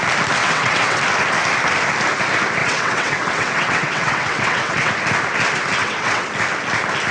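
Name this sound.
audience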